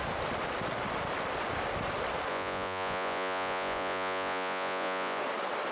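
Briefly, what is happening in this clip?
Shallow mountain creek rushing steadily over a rocky bed.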